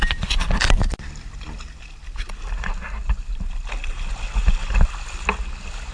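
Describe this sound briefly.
Off-road buggy's engine running as it ploughs through deep floodwater.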